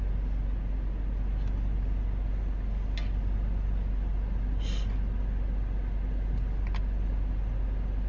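Steady car-cabin noise: a constant low rumble of the engine and road heard from inside the car, with a few faint clicks and one short higher burst about five seconds in.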